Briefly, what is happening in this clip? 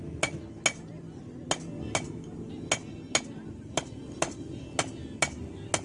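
Blacksmith's hammer striking hot steel on an anvil, drawing out the bar with the toe of the hammer.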